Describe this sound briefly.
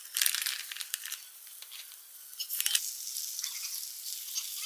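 Takoyaki batter sizzling faintly in a hot electric takoyaki plate.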